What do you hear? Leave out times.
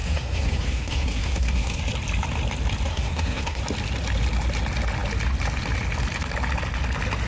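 A fountain's thin water jet splashing steadily into the pool.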